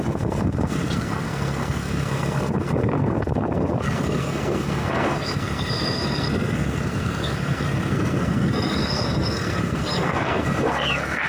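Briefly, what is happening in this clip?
Motorcycle engine running steadily at cruising speed, heard up close from the pillion seat, with wind buffeting the microphone in gusts.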